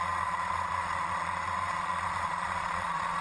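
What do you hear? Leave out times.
Electric motors and propellers of a QX3 quadcopter, heard from its onboard camera.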